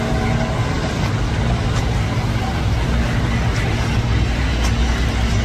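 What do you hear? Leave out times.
A boat's engine running with a steady low rumble and a constant hum.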